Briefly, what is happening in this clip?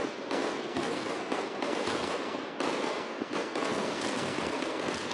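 Fireworks display.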